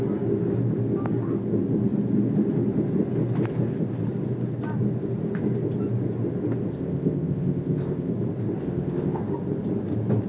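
Passenger train running at speed, heard from inside the coach: a steady low rumble of wheels on the track, with a few faint clicks.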